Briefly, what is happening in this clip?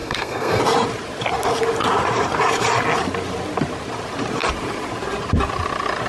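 Irregular scrapes, rustles and clicks of the camera being handled and someone moving about, over a faint steady hum.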